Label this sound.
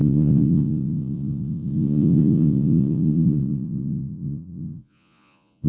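breath on microphone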